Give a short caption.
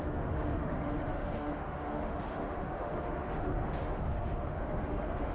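Wind rumbling on the microphone and a steady tire hum from a Trek Farley 9.6 fat bike being ridden.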